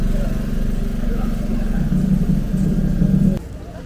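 A small engine running steadily close to the microphone: a loud low hum with a rapid, even beat. It cuts off abruptly about three and a half seconds in.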